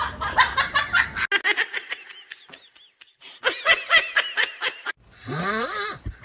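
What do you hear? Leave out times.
A person laughing in quick, repeated bursts.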